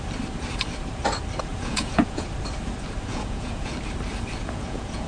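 A parting-insert cutter in a milling-machine quill, worked by hand, shaping a slot in a cast-iron blank: a handful of faint, scattered clicks and scrapes as it shaves the metal, the sharpest just over two seconds in, over a faint steady hum.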